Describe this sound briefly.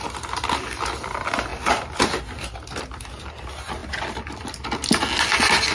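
Scissors snipping and cutting through cardboard packaging.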